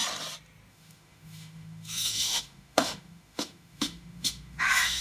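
Rasping scrapes of a metal spatula working through a crumbly flaxseed pinni mixture in a brass tray. The scrapes come in a few bursts, with short sharp taps between them.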